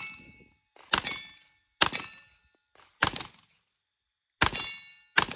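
Six shots from an FN FNX-45 Tactical pistol firing .45 ACP at a slow, uneven pace, about a second apart. Each shot is followed by a brief metallic ring from a steel target being hit.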